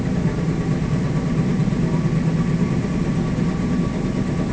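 Heavy-lift helicopter hovering: a steady low drone of engine and rotors.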